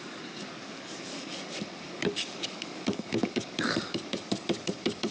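Plastic knife tapping and scraping against a disposable plate as it chops at a wasp larva: a couple of clicks about two seconds in, then a fast run of sharp taps, about five a second, stopping shortly before the end.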